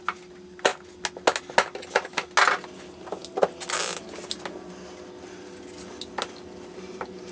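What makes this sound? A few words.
spring clamp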